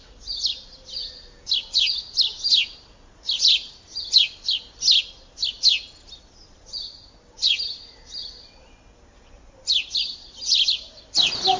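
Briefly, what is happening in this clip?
A small bird chirping over and over in quick runs of high notes.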